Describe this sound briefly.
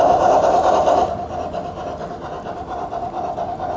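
G-scale Bachmann Climax model locomotive running, its Soundtraxx Tsunami sound decoder playing a fast, rasping chuff through its speaker.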